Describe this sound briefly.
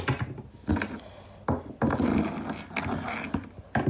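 Plastic Littlest Pet Shop figures knocked, shuffled and set down on wooden furniture and a wooden floor: a string of irregular light thunks and scrapes, with hand-handling noise in between.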